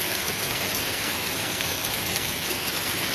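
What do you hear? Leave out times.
Heavy rain of large drops falling steadily, a dense even hiss.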